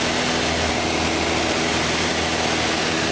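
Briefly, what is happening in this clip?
Light aircraft's piston engine and propeller droning steadily in cruise, with rushing air, heard from inside the cockpit in flight.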